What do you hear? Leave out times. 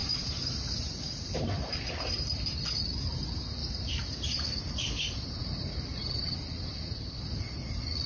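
A steady insect chorus of evenly repeated high chirps, with a few sharp clicks and rustles scattered through it.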